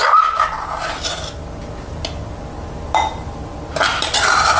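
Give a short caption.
Metal spoon scraping and clinking against the inside of a stone mortar as it scoops out pounded chili paste.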